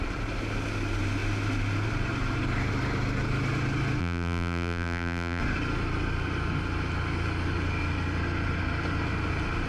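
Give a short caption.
Engine of a 2013 Can-Am 1000 XT ATV running steadily under way on a dirt trail, its pitch rising and falling with the throttle.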